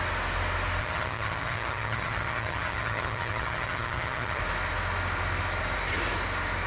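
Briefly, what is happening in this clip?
Tractor engines running in a steady, deep drone.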